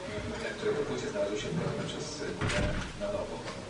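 Indistinct talk from a radio broadcast, with one sharp knock or bang about two and a half seconds in.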